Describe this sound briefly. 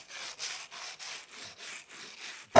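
Hand sawing of wood.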